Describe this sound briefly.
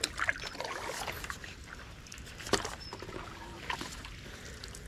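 Stand-up paddleboard paddle working calm canal water: the blade dipping in, with drips and small splashes and soft sloshing.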